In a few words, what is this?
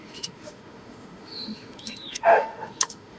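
dog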